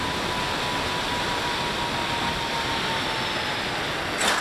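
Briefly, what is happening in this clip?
Onboard audio of a radio-controlled model plane in flight: a steady rush of wind and propeller noise with the electric motor's thin whine.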